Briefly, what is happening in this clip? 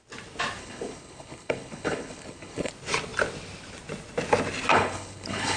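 Small plastic parts and fuel lines being handled at a workbench: scattered light clicks and knocks.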